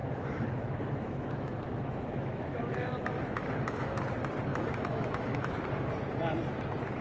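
Arena crowd murmuring, with scattered sharp hand claps beginning about two and a half seconds in and a couple of short calls from the stands.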